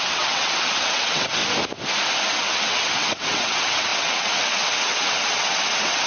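Fountain water splashing: a steady rushing hiss, broken by a few short dropouts about one and a half and three seconds in, and starting to fade near the end.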